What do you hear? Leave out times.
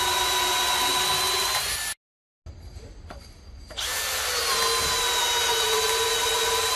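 Makita cordless drills boring into a wooden beam with a 26 mm auger bit. Three long runs of steady motor and gearbox whine, broken by a few short blips and abrupt cuts between runs.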